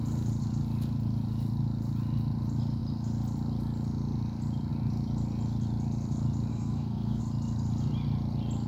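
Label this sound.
generator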